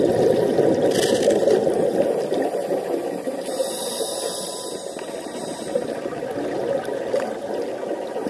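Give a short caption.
Scuba regulator breathing heard underwater.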